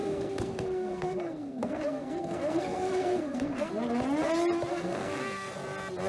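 Modified quad bike's engine with long open exhaust pipes held flat out on the rev limiter: a loud, steady high-revving note that dips and snaps back up several times.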